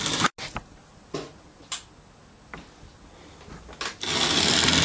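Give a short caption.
Model J50 tank locomotive's small electric motor whirring, with its wheels rumbling on the rails, in several loud runs that start and stop with quieter gaps between.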